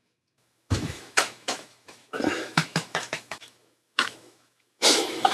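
About a second of silence, then scattered sharp hand claps and knocks with rustling noise between them.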